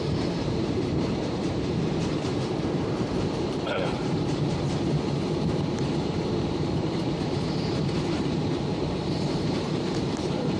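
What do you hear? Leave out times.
Cabin noise inside an Airbus A320 taxiing before takeoff.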